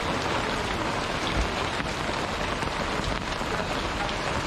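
Steady rain falling on a tarpaulin shelter and wet ground, with two dull thuds, one about one and a half seconds in and one near the end.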